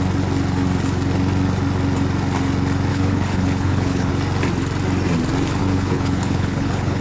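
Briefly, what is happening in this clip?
Roller lawn mower's engine running steadily while mowing, holding an even speed throughout.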